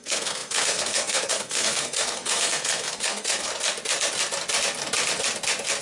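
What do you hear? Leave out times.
1953 Smith-Corona Sterling manual typewriter being typed on quickly, a dense run of key and typebar clacks.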